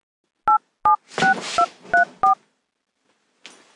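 Telephone keypad dialing: six short two-tone key beeps in quick succession, about a third of a second apart, as a number is punched in.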